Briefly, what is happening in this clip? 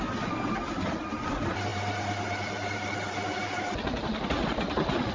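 Washing machine motor running steadily.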